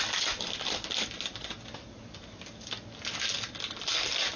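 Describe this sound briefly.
Foil wrappers of baseball card packs being torn open and crinkled, one pack after another.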